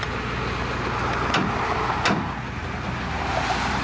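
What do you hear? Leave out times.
A diesel box truck's engine running with a steady low hum. Bursts of rustling noise and a few sharp knocks from handling around the truck sound over it.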